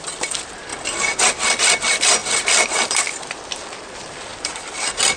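Curved-blade pruning saw cutting through dead wood with quick back-and-forth rasping strokes. The strokes come in two runs, a brief pause between them, the second starting near the end.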